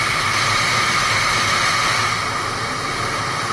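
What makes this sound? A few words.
wind noise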